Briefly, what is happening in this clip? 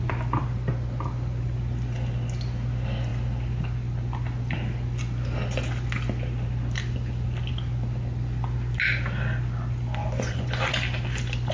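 Close-miked wet chewing of sauce-soaked king crab meat, with many sharp mouth clicks and smacks.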